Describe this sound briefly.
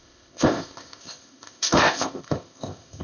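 Plastic bottles and squeeze tubes of bath products being picked up and set down on a tabletop: a string of irregular knocks and clatters.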